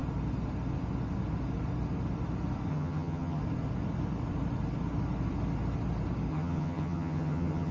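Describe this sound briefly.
A car driving along a road, heard from outside the car: a steady low rumble of tyres, engine and wind.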